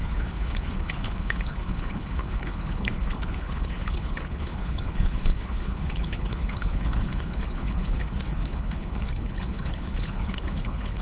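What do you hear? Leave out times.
Small forest stream trickling steadily over stones.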